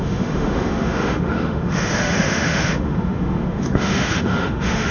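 Chapagetti noodles slurped in: one long slurp about two seconds in, then several short, quick slurps near the end.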